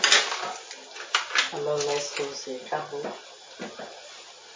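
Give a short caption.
Washing up in a stainless steel sink: water splashing and dishes clattering, in short bursts.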